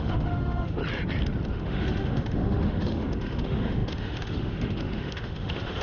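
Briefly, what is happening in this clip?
Wind buffeting the camera microphone and mountain-bike tyres rumbling over a dry dirt trail at speed, with the bike clattering and knocking as it hits bumps and roots on a steep descent. The noise is loud and continuous and eases briefly a few times.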